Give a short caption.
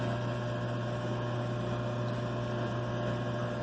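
Steady low electrical hum.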